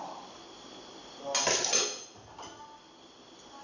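Metal cooking pots clattering against each other as they are washed, with one loud clanging burst about one and a half seconds in that rings briefly.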